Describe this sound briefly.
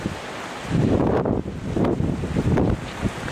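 Wind blowing on the camera's microphone, coming in irregular gusts of low rushing noise.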